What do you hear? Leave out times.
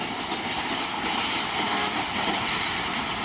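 Pakistan Railways ZCU-20 diesel-electric locomotive and its passenger coaches approaching and passing at speed, with a steady clickety-clack of wheels over rail joints.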